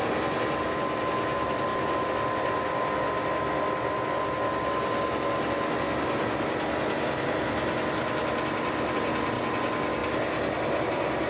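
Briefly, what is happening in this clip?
Blanchard 32D-60 vertical rotary surface grinder running: its 100 HP spindle drive and rotating table make a loud, steady mechanical hum with a few held tones over it. There is no grinding load.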